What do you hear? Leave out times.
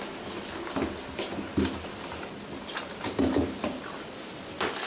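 A cat playing with a toy on a wooden floor: irregular soft thumps and taps from its paws and body as it pounces and rolls.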